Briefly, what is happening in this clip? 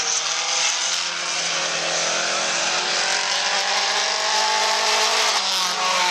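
Several mini stock race car engines running around a dirt oval, many overlapping engine notes rising and falling in pitch as the cars go through the turns.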